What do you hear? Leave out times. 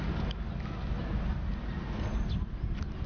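Wind rumbling steadily on the camera's microphone outdoors, with a few faint high chirps.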